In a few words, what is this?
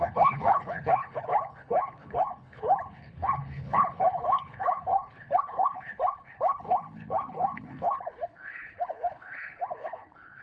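animal calls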